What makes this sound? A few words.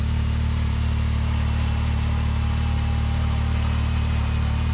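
UTV engine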